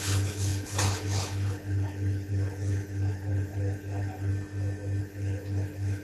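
A low electrical hum that swells and fades evenly about three times a second, with a couple of faint clicks near the start.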